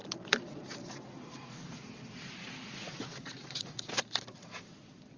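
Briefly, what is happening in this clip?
Handling noise from a phone camera held in the hand with fingers rubbing over it: scattered taps, clicks and rustling.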